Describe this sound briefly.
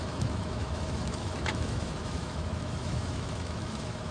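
A car driving on a wet highway in the rain, heard from inside the cabin: a steady low road rumble with the hiss of tyres and rain.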